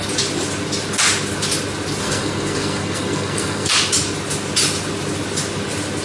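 Kitchen clatter: two sharp knocks of cookware or a bottle being handled, about a second in and again about three and a half seconds in, each followed by a few lighter clinks, over a steady low hum.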